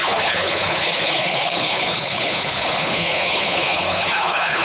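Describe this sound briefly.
Several grasstrack solo racing motorcycles running hard together, their single-cylinder engines rising and falling in pitch as the riders race round the oval and sweep past.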